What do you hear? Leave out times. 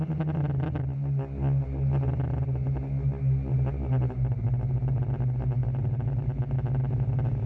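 Quadcopter's electric motors and propellers running in flight, heard from a camera on its frame.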